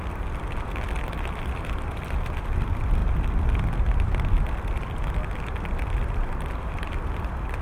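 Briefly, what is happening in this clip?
Steam train approaching in the distance: a faint, steady low rumble with a light hiss.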